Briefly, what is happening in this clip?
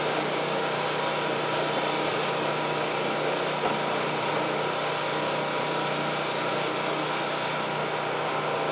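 Steady mechanical hum from a running motor or engine, holding one even pitch.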